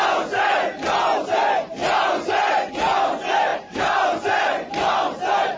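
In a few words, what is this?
crowd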